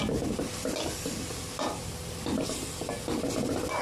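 Metal spatula stirring and scraping chopped vegetables around a frying pan, with a light sizzle and a few sharp clicks of metal against the pan, the loudest about one and a half seconds in.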